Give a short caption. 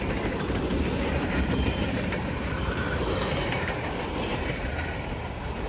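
Freight cars of a CSX manifest train rolling steadily past, a continuous rumble with the steel wheels clacking over the rails.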